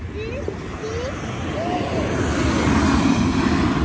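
A minivan driving past on the road, its tyre and engine noise building to the loudest near the end as it passes close by.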